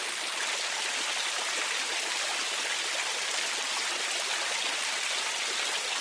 Ulm, Germany - Fountain near Ulmer Münster
one of the many fountains around the Münster
4 July 2009, ~14:00